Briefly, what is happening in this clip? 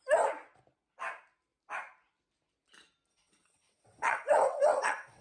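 Beagle barking in short single barks, about a dozen in three bunches.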